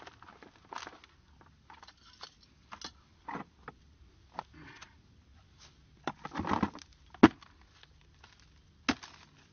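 Metal spoon and small hand tool scraping soil and roots out of a stony crevice and knocking against stones and a plastic bucket as the dirt is scooped in: scattered scrapes and clicks, with a burst of scraping followed by a sharp knock about two thirds of the way through.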